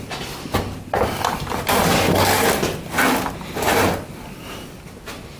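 Handling noises of a plastic bucket and a leaf blower being moved on a sheet-metal workbench: a sharp knock, then a longer scrape and a few shorter bumps, quieter near the end.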